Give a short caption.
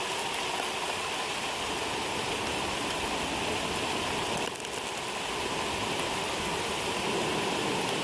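Steady heavy rain pattering on the eagle nest and the nest camera during a thunderstorm.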